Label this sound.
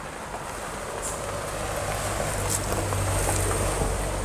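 vehicle engine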